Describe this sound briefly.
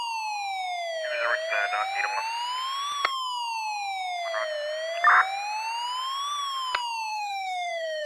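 Siren wailing.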